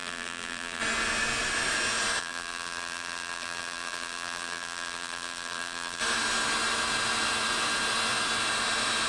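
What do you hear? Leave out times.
Porter-Cable electric heat gun running steadily: an even rush of blown air over a low steady hum, heating a small lead jig head for powder painting.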